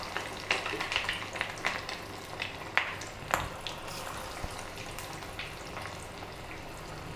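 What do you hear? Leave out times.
Fish-roe and gram-flour fritters deep-frying in hot oil, a steady sizzle full of small crackles.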